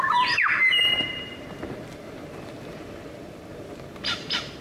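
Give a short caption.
A lyrebird singing close by: a varied medley of loud whistles, gliding and sweeping calls and sharp chirps, typical of lyrebird mimicry.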